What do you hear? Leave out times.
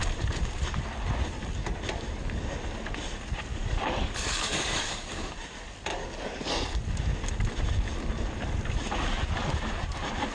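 Wind buffeting the microphone of a mountain bike riding down a leaf-covered dirt trail, with the tyres rolling and the bike clicking and rattling over bumps.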